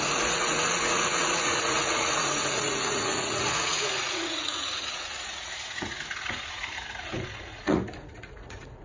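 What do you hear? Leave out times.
Angle grinder with a flap disc grinding through the folded edge of a steel car door skin to separate it from the frame.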